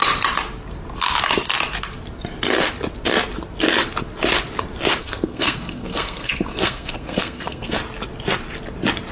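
Crunching and chewing of a crisp snack as a small dog bites pieces off a treat held in a woman's lips: a quick, irregular run of sharp crunches, loudest at the start and about three and a half seconds in.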